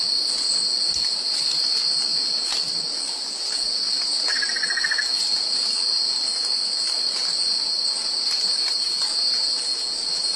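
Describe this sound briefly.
Steady, high-pitched insect chorus.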